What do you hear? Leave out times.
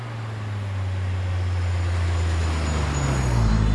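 Volvo 850 T-5R's turbocharged inline five-cylinder through a 3-inch catless exhaust, fading as the car pulls away down the road.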